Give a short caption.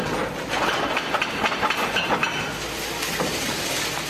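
Wheeled excavator demolishing a brick and concrete building: its engine runs under a dense clatter of cracking, clanking and crashing masonry and rubble as walls are broken and fall.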